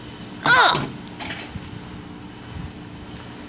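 A short, high-pitched vocal cry about half a second in, rising and then falling in pitch, over a faint steady hum.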